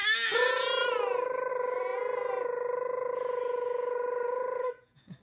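Brief outdoor chatter that cuts off, then a single long, high-pitched vocal note that rises at its onset and is held steady for about four and a half seconds before stopping abruptly.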